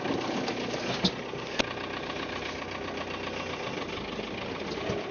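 A truck engine running steadily at idle, with two sharp clicks about one and one and a half seconds in.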